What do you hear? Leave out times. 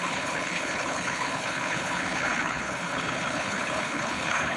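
Allis-Chalmers 185 farm tractor's diesel engine running steadily as the tractor is driven slowly.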